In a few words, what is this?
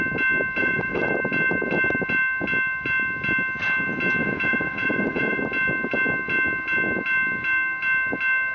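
crossing bell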